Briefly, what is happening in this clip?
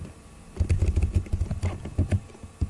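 Computer keyboard being typed on: scattered key clicks.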